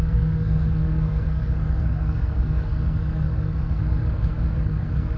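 Electric pottery wheel running at a steady speed: a low, even motor hum with a constant tone.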